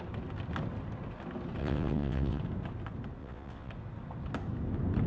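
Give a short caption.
Gusting wind and pouring rain heard from inside a house.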